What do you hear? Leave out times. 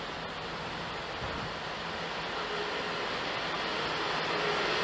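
Northern Class 158 diesel multiple unit approaching, its sound growing steadily louder.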